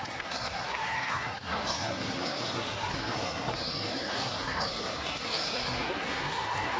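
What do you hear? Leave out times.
Basketball game sounds on a hardwood gym floor.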